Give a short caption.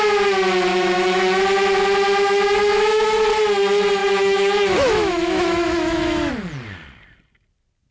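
Strider Flex 250 FPV quadcopter's brushless motors and propellers whining loudly, the pitch rising and falling with the throttle.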